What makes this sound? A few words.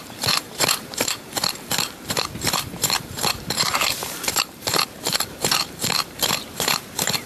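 metal detector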